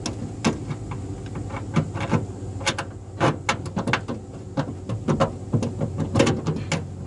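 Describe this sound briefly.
Small metallic clicks, taps and rattles as the ignition control unit, its mounting bolt and lock washer are handled and fitted against the sheet-metal inner fender, over a low steady hum.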